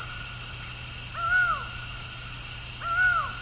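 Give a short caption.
Laughing falcon (acauã) calling.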